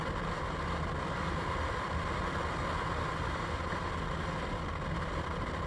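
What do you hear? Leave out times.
Motorcycle engine running under way, with wind rushing past.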